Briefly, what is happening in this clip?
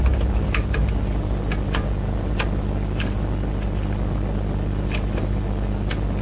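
Scattered small clicks and taps of hands fitting a circuit board and ribbon cables inside an open video recorder.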